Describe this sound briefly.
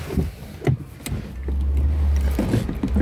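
Handling noise from a handheld phone camera being moved around a car's rear cabin.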